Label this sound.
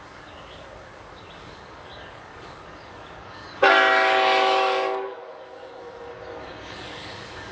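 train horn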